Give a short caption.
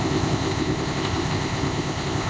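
Vermeer 630 stump grinder's engine running steadily with its cutter wheel at the stump.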